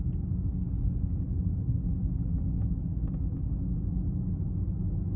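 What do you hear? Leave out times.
Infiniti Q50's twin-turbo V6 under way with a steady road rumble.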